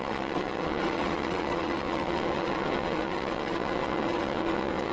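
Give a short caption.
Bench metal lathe running steadily, its motor and drive giving an even hum with a few constant tones.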